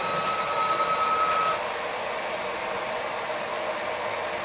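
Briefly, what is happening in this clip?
Stepper motors of a 5-axis 3D printer prototype moving its axes.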